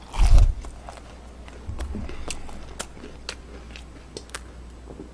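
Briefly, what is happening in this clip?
A person biting and chewing crispy fried chicken close to the microphone: scattered sharp crunches and clicks, with a few low thumps.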